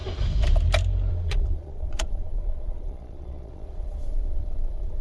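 Toyota Corolla engine started with the key: a few clicks of the key, the engine cranks and catches, then settles into a steady idle that swells slightly about four seconds in. This is the first run after an oil change, which sends the fresh oil round the engine and into the new filter.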